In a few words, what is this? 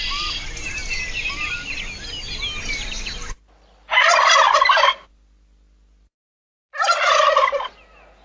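fowl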